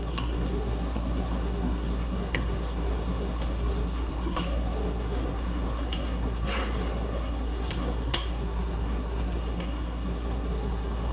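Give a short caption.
Metal spoon and fork clinking and scraping against a bowl during eating.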